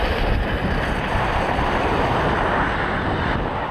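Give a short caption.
Wind buffeting an action camera's microphone during a ski run.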